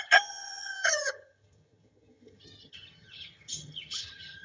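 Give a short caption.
Roosters crowing.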